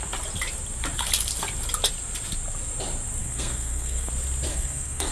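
Hands working shampoo into a dog's soaked fur: faint, irregular wet squishing and rubbing, with small drips.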